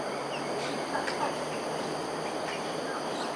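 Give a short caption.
A steady, high insect drone.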